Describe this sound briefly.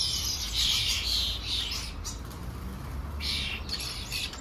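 A flock of house sparrows chirping continuously, many short overlapping chirps and chatter with no pause.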